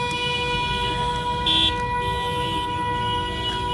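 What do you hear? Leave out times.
A vehicle horn sounding continuously on one steady pitch, over a bed of road and fire noise.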